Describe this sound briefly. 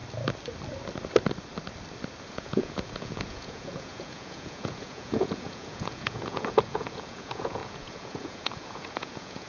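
Seawater and wind rushing against a camera at the surface.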